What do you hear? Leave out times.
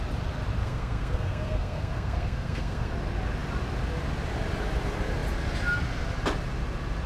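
Street ambience: a steady low rumble of road traffic with faint voices in the background and a couple of sharp clicks.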